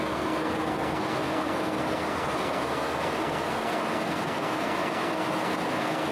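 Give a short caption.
Steam-powered sawmill running: a loud, steady mechanical noise with a faint low hum and no separate knocks or breaks.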